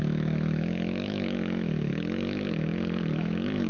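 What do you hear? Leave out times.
Enduro dirt bike engine revving up and down under load on a muddy uphill climb.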